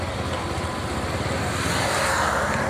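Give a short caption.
Motorcycle engines running steadily at low speed, with road and wind noise.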